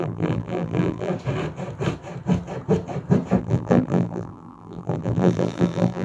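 A small knife sawing through the crust of a crusty loaf, quick back-and-forth rasping strokes at about four or five a second, with a short pause about four and a half seconds in.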